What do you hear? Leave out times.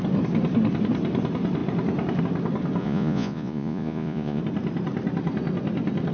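A small boat's engine running steadily at an even speed, with a couple of sharp clicks over it.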